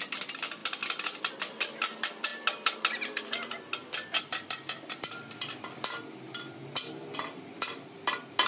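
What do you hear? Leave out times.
Hammers striking a hand-held steel punch and chisel against a truck's steel rear axle housing.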